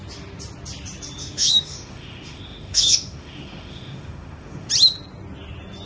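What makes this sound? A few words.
sunbird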